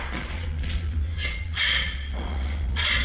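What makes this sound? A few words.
trowel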